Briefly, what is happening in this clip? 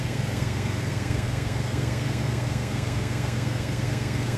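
A steady low hum that does not change, with no distinct knocks or other events over it.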